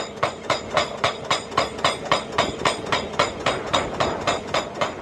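Hydraulic breaker on a Volvo tracked excavator hammering a limestone boulder: a fast, steady run of blows, about four to five a second, over the excavator's engine running.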